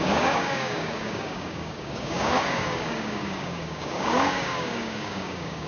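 Stock 2009 Toyota Tacoma 4.0-litre V6 on its factory intake, free-revved in three throttle blips about two seconds apart. Each rises quickly and winds back down toward idle.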